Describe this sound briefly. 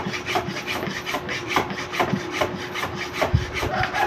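Small hand pump worked in quick, even strokes, inflating a freshly patched bicycle inner tube inside its tyre.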